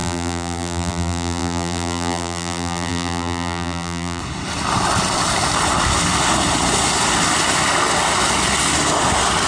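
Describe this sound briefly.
2014 Jeep Grand Cherokee WK2 driving through mud and standing water, its engine running and tyres churning and splashing.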